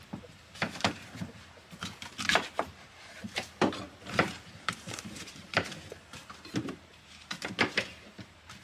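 Knives cutting apples on plastic cutting boards: irregular sharp knocks of the blades striking the boards, about two a second.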